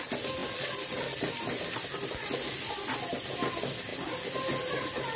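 Ginger-garlic paste sizzling in hot oil in an aluminium kadai, a steady hiss, while a steel slotted spoon stirs it with light scrapes against the pan.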